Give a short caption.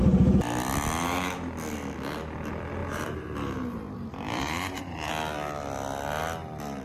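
KTM RC motorcycle running through a loud M4 aftermarket exhaust, revved up and down again and again while riding.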